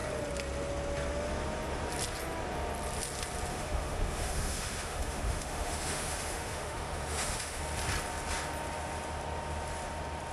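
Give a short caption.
Compact track loader running a forestry mulcher head.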